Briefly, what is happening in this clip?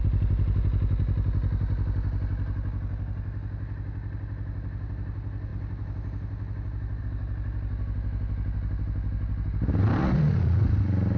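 Kawasaki Ninja 250 FI parallel-twin engine idling through a Yoshimura carbon-fibre slip-on exhaust.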